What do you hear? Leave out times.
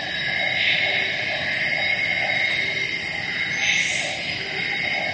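Tropical rainforest morning chorus of insects, cicadas and birds: a constant high-pitched insect drone with a steady pulsing insect call underneath.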